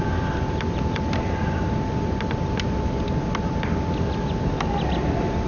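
Mallard ducklings peeping faintly and sparsely, with scattered sharp ticks, over a steady high-pitched hum and low background noise.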